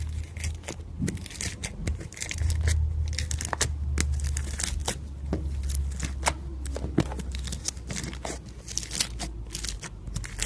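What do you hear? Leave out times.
Fingers pressing and squeezing clear slime full of foam beads, making a dense run of irregular small crackles and pops.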